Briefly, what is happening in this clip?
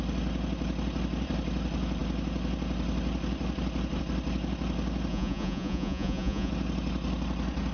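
Harley-Davidson Sportster 883's air-cooled V-twin engine idling steadily.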